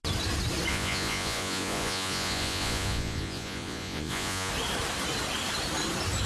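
Wind buffeting the microphone: a steady rushing noise with low gusty rumbles, and faint birds chirping now and then. The sound cuts out for an instant near the start.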